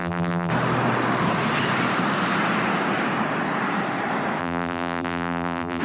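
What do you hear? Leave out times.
Steady outdoor background noise: an even hiss.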